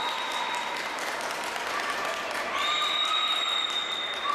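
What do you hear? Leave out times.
Crowd applauding and cheering, with long, high-pitched drawn-out shouts of encouragement from several voices.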